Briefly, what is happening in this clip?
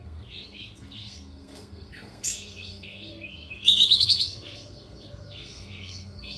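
A caged kapas tembak bulbul singing.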